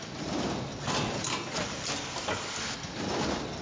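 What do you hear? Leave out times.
Microwave popcorn bag packing machine running.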